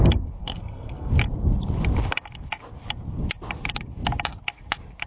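Irregular light metallic jingling and clicking, as of tags or clips on a dog's harness and tracking line. Wind rumbles on the microphone for the first two and a half seconds or so, then drops away.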